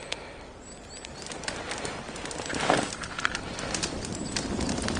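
Dry pine log stove, cut with a cross and lit with bark and twigs in the slots, catching fire: scattered crackles and pops that grow steadily louder as the fire takes hold.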